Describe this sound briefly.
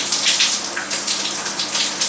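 Shower running.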